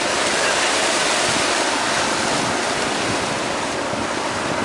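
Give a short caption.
Small waves washing onto a rocky shore, a steady hiss of surf.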